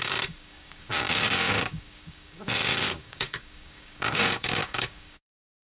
chair sqeaking
squeaking sound created by sitting on chair
chair, furniture, owi, sitting, squeaky